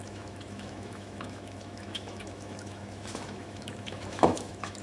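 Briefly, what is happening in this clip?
Pet drinking fountain's pump humming steadily under trickling water while a Bengal kitten drinks and paws at it, with a few sharp splashes and knocks.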